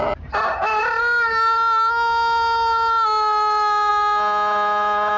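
Rooster crowing: one crow ends with a short break about half a second in, then a long, steady high call is held, dropping slightly in pitch partway through.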